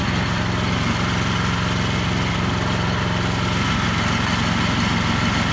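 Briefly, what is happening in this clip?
Wood-Mizer LX25 sawmill's gas engine running at a steady speed.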